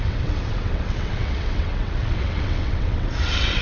Muzeum hlavniho mesta Prahy
Cracking wooden floor at the Municipal Prague Museum. The museum was almost empty.